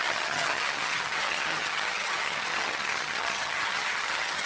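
Large audience applauding steadily, an even wash of many hands clapping.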